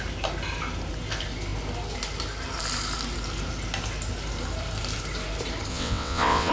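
Stuffed bell peppers frying in hot oil in a nonstick pan, set in stuffing side down, with a soft steady sizzle that flares briefly about two and a half seconds in and a few light taps.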